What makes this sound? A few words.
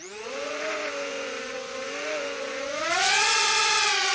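quadcopter drone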